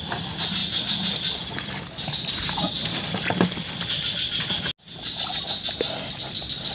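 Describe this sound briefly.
Bali cattle drinking salt water from plastic buckets: irregular slurping and sucking at the water.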